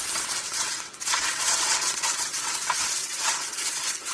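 Plastic-gloved hand turning raw trout pieces over in a bowl: faint, soft rustling and crinkling, with a few light ticks.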